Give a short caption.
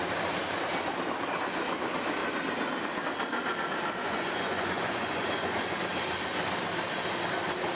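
Freight cars of a manifest train rolling past close by: a loud, steady noise of steel wheels on rail, unbroken throughout.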